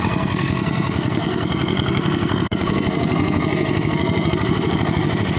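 A small engine running steadily at a constant speed with a fast, even putter. It cuts out for an instant near the middle.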